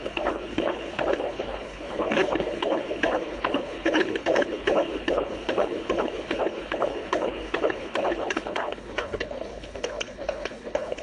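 Fetal heartbeat picked up by a handheld Facelake fetal Doppler and played through its loudspeaker: a fast, even whooshing pulse over a steady hiss.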